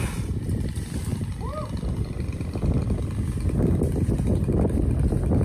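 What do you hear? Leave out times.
Powered pole saw cutting overhead tree branches, running in bursts.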